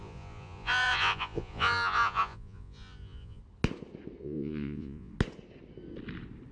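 Two loud, harsh bird calls about half a second in, then two shotgun shots about a second and a half apart, the first about three and a half seconds in, each followed by a low rumble.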